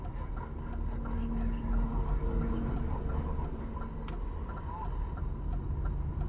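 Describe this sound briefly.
Steady low engine and tyre rumble of a moving vehicle, heard from inside the cab.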